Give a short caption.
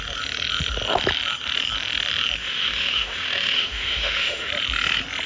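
A dense, steady chorus of many frogs calling together from wet ground at night.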